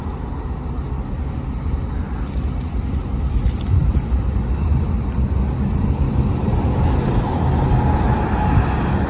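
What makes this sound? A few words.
road traffic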